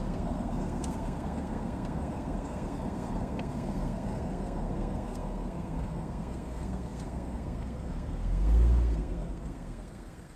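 1996 Jaguar XJS convertible driving slowly with the top down: steady engine, tyre and wind noise. A deep low rumble swells about eight and a half seconds in, and the sound then fades away near the end.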